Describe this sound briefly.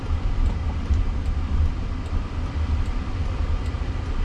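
Low road and tyre rumble heard inside the cabin of a Waymo Jaguar I-Pace electric car as it drives, with no engine note.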